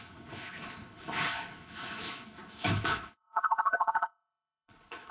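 Footsteps and movement with a door closing with a knock about three seconds in, then a cordless phone's keypad tones: a quick run of about ten short beeps as a number is dialled.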